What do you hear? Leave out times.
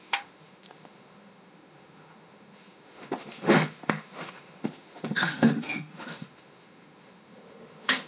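Metal hand tools and loose bolt hardware clinking and clattering against the steel of a wood chipper as a blade's Allen-head bolt, nut and washers come off.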